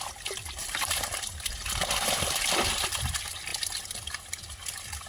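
Pond water splashing and trickling in uneven splashes, busiest from about two to three and a half seconds in.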